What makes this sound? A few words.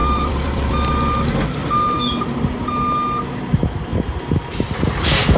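dump truck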